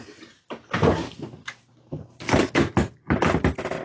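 A door being shut with a thud about a second in, followed by a run of sharp knocks and clatters.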